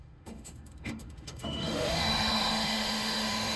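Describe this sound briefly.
A few clicks.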